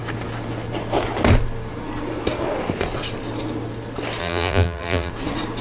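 Pleated paper blind rustling and crinkling as nylon string is threaded by hand through the holes in its pleats. One sharp click comes about a second in, and a few softer clicks come near the end, over a low steady hum.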